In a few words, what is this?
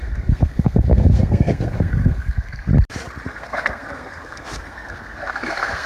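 creek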